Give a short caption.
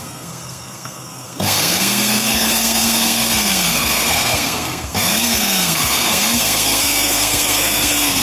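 Small electric food processor chopping whole red chillies, fried garlic and salt, run in pulses: the motor whirrs up to speed and winds down several times.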